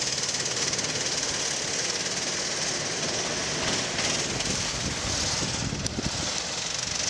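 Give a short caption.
Go-kart engines running as karts drive around the track; a loud, steady mechanical buzz that starts abruptly.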